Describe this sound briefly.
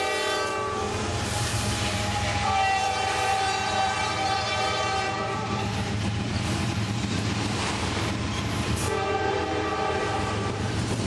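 Diesel freight locomotive's multi-note air horn sounding three blasts, the crossing signal.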